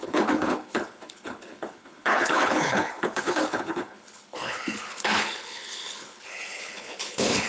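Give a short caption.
Metal hand tools clanking, clicking and scraping against a stainless steel sink deck as an adjustable wrench works the old faucet's mounting hardware loose.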